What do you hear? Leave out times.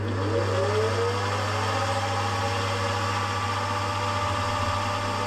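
Machine drill spindle motor spinning up and running steadily while a 3.5 mm twist drill bores into a small metal part.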